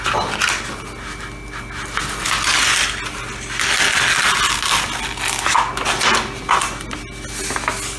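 The printed cover paper of a diamond painting canvas crinkling and rustling as it is peeled back off the glued canvas and smoothed down by hand, in several short irregular bursts.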